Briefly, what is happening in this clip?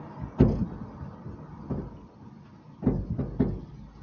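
Several separate dull clunks and knocks from a car's rear body and trunk being handled.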